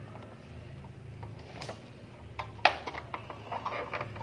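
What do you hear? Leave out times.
A few faint, scattered clicks and taps from hands handling a small plastic mini sewing machine and the fabric under its presser foot, over a low steady hum; the machine is not running.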